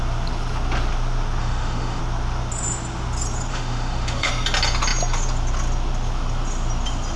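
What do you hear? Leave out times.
Steady low hum of factory machinery, with a handful of sharp metallic clinks and clanks as steel chain and bars are handled at a tobacco bale press.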